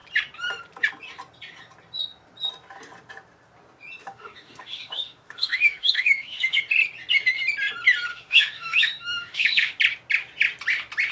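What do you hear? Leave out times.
Domestic canary singing: three bouts of quick chirps and warbled trills, the last ending in a fast, evenly spaced trill, with short pauses between bouts.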